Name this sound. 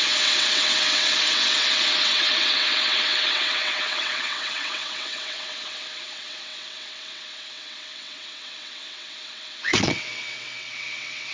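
vacuum cleaner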